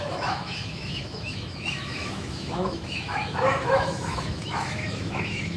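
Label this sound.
duck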